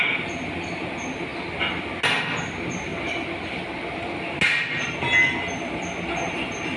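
Sharp metal clanks and knocks as metal power loom frame parts and steel rails are handled and set against each other, several a couple of seconds apart. Under them runs a steady workshop din with a faint, fast ticking.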